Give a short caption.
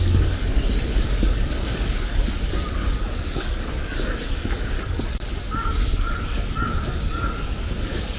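Birds calling.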